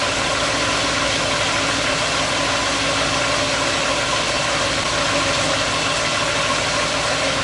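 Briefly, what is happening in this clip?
1996 Ford Mustang engine idling steadily while it warms up, circulating antifreeze through the cooling system as it is bled.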